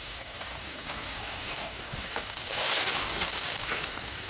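Forest floor sounds: a steady high-pitched insect drone that stops about two and a half seconds in, with a brief rustle of leaf litter and scattered small clicks and snaps of twigs and leaves being stepped on or handled.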